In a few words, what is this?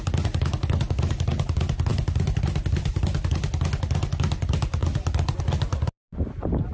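speed bag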